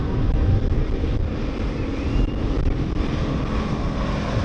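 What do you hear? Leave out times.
Semi truck's diesel engine running hard under load as it drags a weight-transfer sled down the pulling track, steady and loud.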